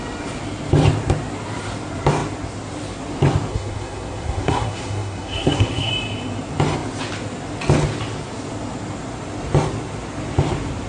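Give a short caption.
Hand embroidery stitching.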